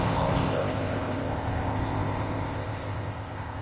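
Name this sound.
truck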